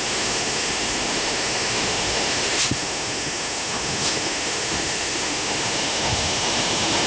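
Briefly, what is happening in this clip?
Lawn sprinkler running: a steady hiss of spraying water, with a few short, sharp clicks scattered through it.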